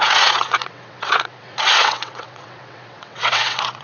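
A heap of freshwater snail (dasulgi) shells clattering and crunching against each other and the plastic basket as a hand scoops and stirs through them, in about four separate bursts.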